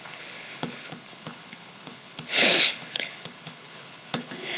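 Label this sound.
breath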